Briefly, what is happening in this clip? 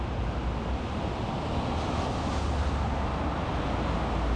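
Road traffic on a rain-wet street: tyres hissing on the wet surface over a low engine rumble, swelling as vehicles pass.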